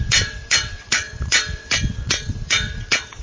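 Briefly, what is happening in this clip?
Small hammer peening the edge of a scythe blade.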